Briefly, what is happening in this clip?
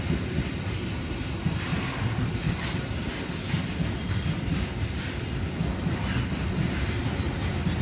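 CC206 diesel-electric locomotive passing close by at the head of a container freight train.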